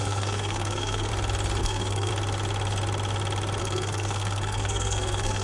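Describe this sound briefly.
Steady mechanical hum with a low throb and several fixed tones, the running noise of the film transfer rig rather than the trains on screen, which were shot on silent Super 8 film.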